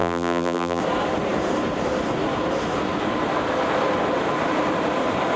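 Pilatus Railway electric rack railcar running on the steep rack line: a steady rumble and rattle of the car and its running gear, with a faint steady whine over it.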